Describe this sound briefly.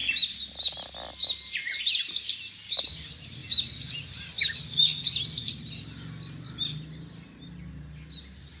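A dense chorus of small birds chirping rapidly, many short high chirps overlapping one another.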